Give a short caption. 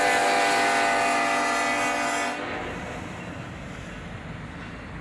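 Norfolk Southern SD70ACe diesel locomotive sounding its air horn for a road crossing as it passes close by.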